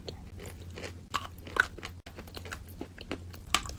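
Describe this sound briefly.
Close-miked biting and chewing of chunks of dry chalk: a run of sharp crunches and grinding.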